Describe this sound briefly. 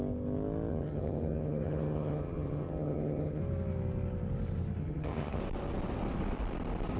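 Kawasaki Z400 parallel-twin motorcycle engine running on the move, with wind rushing over the microphone, in several stretches joined by abrupt cuts.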